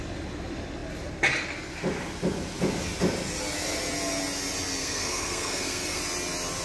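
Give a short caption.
Construction-site machinery noise.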